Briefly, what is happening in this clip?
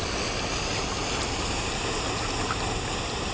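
Steady rush of river water and wind on the microphone, with a few faint ticks.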